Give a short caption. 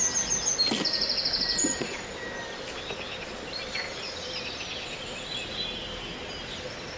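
Songbirds singing outdoors: several phrases of quick trills and repeated high notes, coming and going, over a steady low background rumble.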